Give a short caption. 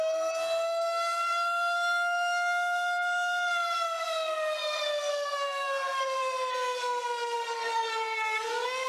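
Pole-mounted rotating outdoor tornado warning siren sounding a wailing tone for a tornado drill.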